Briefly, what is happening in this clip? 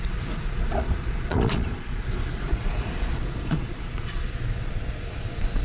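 Walking and handling noise outdoors.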